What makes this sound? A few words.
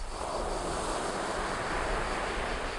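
sea waves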